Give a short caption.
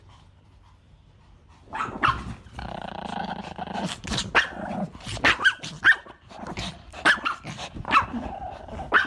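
Pomeranians barking and growling.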